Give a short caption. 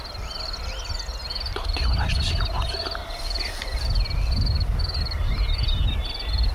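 Field ambience.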